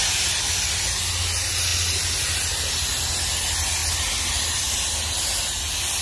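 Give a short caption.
Air spray gun with a metal cup below it spraying a coat of finish onto carved wood.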